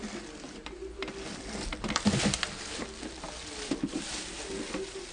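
Clicks, knocks and rustling of an electric thermopot being handled, its plastic body and hinged lid knocking as it is turned over, with a louder burst of rustling and clatter about one and a half to two and a half seconds in.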